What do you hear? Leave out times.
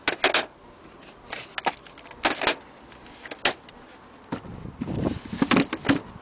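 Wooden photographic plate holders (dark slides) of a vintage plate camera being handled: irregular clacks and knocks of wood on wood, with short scraping rubs as they are picked up and shifted.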